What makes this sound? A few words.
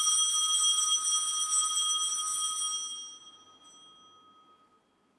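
altar bell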